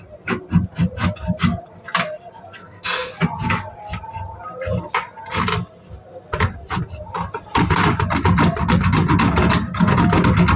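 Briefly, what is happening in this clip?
Scattered clicks and taps of a thin metal tool and fingers working against an aluminium sliding window frame.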